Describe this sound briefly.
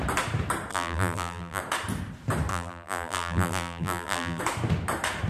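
Table tennis ball being hit back and forth in a practice rally: a steady, quick run of sharp clicks as the ball strikes the bats and bounces on the table.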